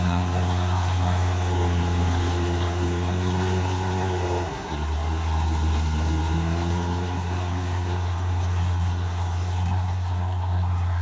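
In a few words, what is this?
bulldozer engine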